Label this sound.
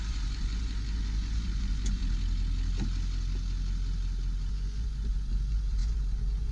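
diesel engine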